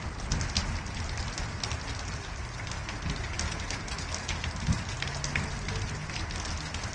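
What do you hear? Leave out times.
Rain falling steadily, with many separate drops ticking through the hiss.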